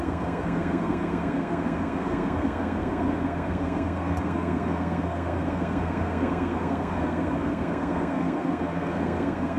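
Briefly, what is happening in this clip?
Steady drone of a King Air 200's twin PT6A turboprop engines and propellers, heard from inside the cabin.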